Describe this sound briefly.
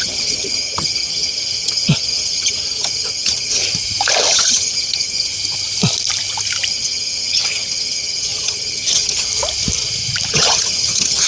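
Hands splashing and trickling in shallow, weedy lake water while picking golden apple snails, in scattered bursts with brief clicks. A steady high-pitched chorus of night insects runs underneath.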